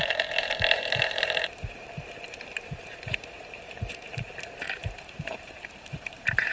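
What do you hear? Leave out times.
Underwater sound through a waterproof camera housing: frequent irregular low knocks under a constant crackling hiss.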